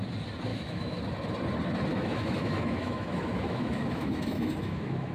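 KAI CC206 diesel-electric locomotive passing close by with its engine running, then passenger coaches rolling past, their wheels running on the rails. The sound is loud and steady.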